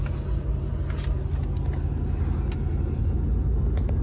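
Mercedes-AMG C63's twin-turbo V8 idling steadily, a low rumble heard from inside the cabin, with a few faint clicks.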